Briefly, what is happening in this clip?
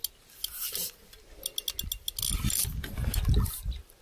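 Fishing reel clicking in quick ratcheting runs that come and go while a hooked carp is being played on the rod, over a low rumble.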